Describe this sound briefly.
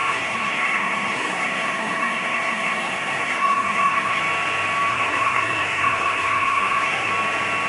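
Electric food processor motor spinning up and running with a steady high whine as its blade grinds minced meat with onion, green chillies, herbs and spices into a smooth kebab paste.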